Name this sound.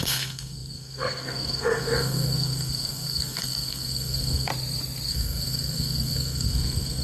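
air rifle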